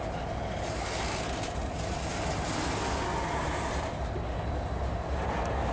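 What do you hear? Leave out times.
Slow-moving freight train passing close by.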